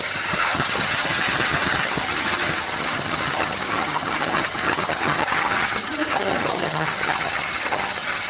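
Hot deep-frying oil sizzling as whole centipedes are dropped into it. The hiss starts suddenly, with sharp crackling pops over the first couple of seconds, then settles to a steady loud sizzle as the oil foams.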